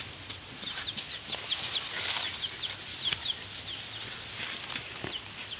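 Chicks peeping in a quick, irregular run of short, high, falling chirps, with a few light scuffs and rustles of paws on dry straw and dirt.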